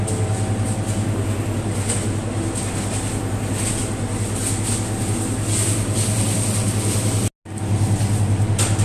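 A steady low hum with a fast flutter and a thin high whine above it, cut off for an instant by an edit about seven and a half seconds in and then continuing.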